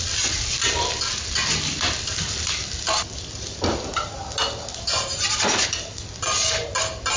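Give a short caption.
Garlic rice frying on a teppanyaki steel griddle.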